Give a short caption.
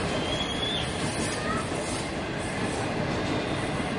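A locomotive-hauled passenger train passing close by, its green passenger coaches running over the rails with a steady, loud noise of wheels on track.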